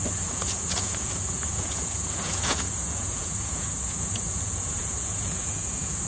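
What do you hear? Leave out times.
Steady high-pitched insect chorus, with a few scattered short clicks and knocks.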